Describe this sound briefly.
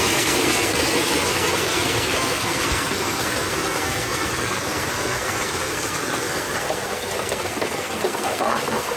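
Spring water running and trickling over rocks and through a catch box's stainless steel mesh plates, pouring off its outlet.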